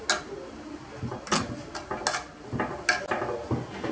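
A metal spoon scraping and tapping against a glazed earthenware dish while tossing steamed vermicelli: irregular short scrapes and clicks, roughly one or two a second.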